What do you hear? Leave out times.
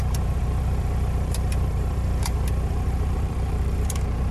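Volkswagen Rabbit pickup's engine idling steadily, heard from inside the cab, with several light clicks over it. It starts and cuts off abruptly.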